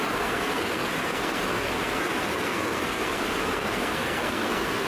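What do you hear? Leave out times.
Steady, even rushing of a mountain river, with no breaks or changes.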